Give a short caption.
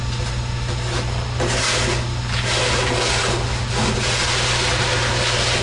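Cardboard rubbing and scraping as it is handled and shifted on a tabletop.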